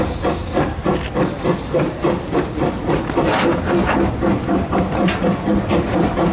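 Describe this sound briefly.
Narrow-gauge steam locomotive working close by: a regular beat of exhaust chuffs that grows louder and quicker, with steam hissing from the cylinder drain cocks.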